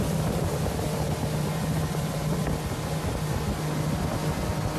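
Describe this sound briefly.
Tow boat's engine running steadily under way while pulling a wakeboarder.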